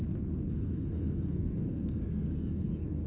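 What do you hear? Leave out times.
Boeing 737-800 cabin noise heard at a window seat over the wing: a steady, loud low rumble from the CFM56-7B turbofans and airflow during the climb after take-off.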